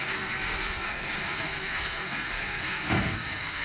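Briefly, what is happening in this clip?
Bulleid West Country class steam locomotive 34007 standing and simmering, giving a steady hiss of steam.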